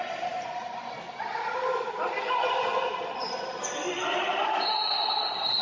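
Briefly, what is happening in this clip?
Voices of players and spectators calling out in a sports hall, with a few sharp thuds of a futsal ball being kicked and hitting the wooden floor.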